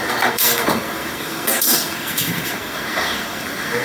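A few sharp clicks of a hand-held gas lighter being pressed to light a gas stove burner.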